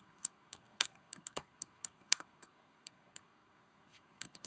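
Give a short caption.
Keys clicking on a computer keyboard as a word is typed.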